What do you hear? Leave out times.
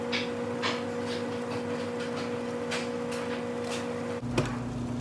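Panini press cooking a buttered grilled cheese: faint, irregular crackling ticks over a steady low hum.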